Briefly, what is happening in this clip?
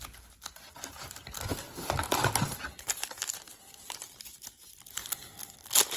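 A trading-card pack from the 1991-92 Score hockey box being handled and torn open.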